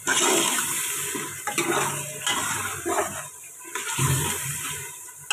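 Steel ladle stirring and scraping an onion, tomato and green chilli masala frying in oil in a steel pressure cooker, in three stirring spells with a few sharp clinks of the ladle against the pot.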